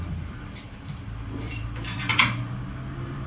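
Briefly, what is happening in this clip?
Light metallic clicks and ticks of a steel cleaning-tool tube working against the brass nozzle and burner of a multifuel camping stove as the nozzle is unscrewed.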